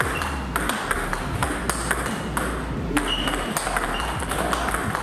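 Table tennis multi-ball practice with forehand drives: a rapid run of sharp clicks, several a second, as the balls come off the rubber bat and bounce on the table, some with a brief ringing ping.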